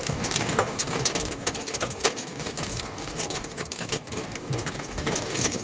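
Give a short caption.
Heavy wind-driven rain and hail pelting a car: a dense, steady hiss scattered with many sharp clicks of hailstones striking.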